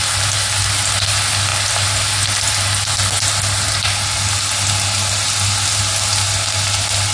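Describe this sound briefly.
Sliced onions, cumin seeds and ginger frying in hot oil in an aluminium kadhai: a steady sizzle with scattered small pops and crackles.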